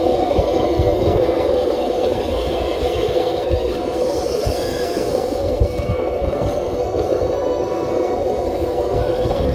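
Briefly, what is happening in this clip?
Steady whine of the electric motors and gearboxes of a 6x6 scale RC truck under load as it tows a Traxxas TRX-4 crawler on a strap, the hum holding at a fairly even pitch.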